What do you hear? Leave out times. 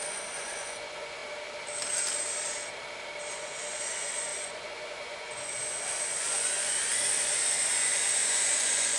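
Hydraulic pump and valves of a Kabolite K350-200 RC hydraulic excavator running with a steady whine.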